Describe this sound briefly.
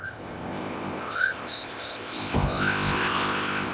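Sea waves washing in a steady rush.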